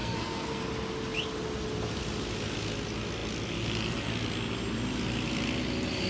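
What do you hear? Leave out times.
CNC router spindle motor whining over a steady machine hum, the whine sliding slowly and evenly down in pitch. A few faint clicks.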